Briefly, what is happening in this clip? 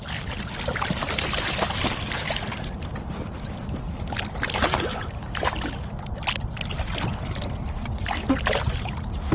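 Hooked coho salmon thrashing at the surface beside a kayak.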